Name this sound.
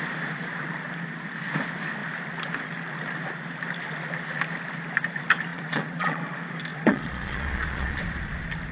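sailboat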